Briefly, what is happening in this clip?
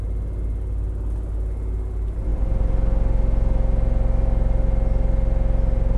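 LG FHT1208SWL 8 kg inverter direct-drive front-load washing machine on its spin cycle: a steady low hum of the drum spinning at speed, with a fine pulsing.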